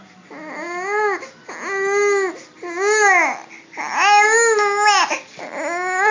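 Baby fussing with a string of about five short whiny cries, each rising and falling in pitch. The loudest and longest comes around the middle.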